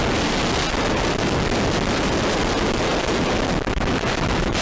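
Wind blasting over the microphone together with the steady rumble of a B&M wing coaster train running at speed along its steel track, very loud throughout.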